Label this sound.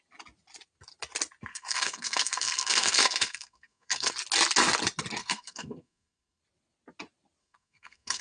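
card pack wrapper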